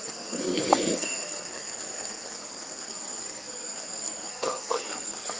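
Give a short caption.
Steady, high-pitched drone of insects.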